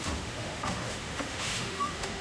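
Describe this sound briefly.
Apple top-seal packaging machine running.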